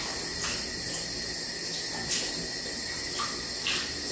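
Soapy water sloshing in a plastic basin as a cat is scrubbed during a bath, with a few short splashes over a steady hiss.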